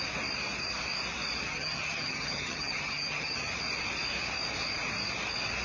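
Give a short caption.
Crickets chirping in a steady, even trill over a constant hiss.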